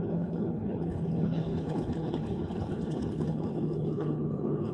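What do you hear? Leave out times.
Cabin noise of a Boeing 737-800 taxiing, heard from a window seat: its CFM56-7B engines at low thrust give a steady hum with a low drone and a thin high whine.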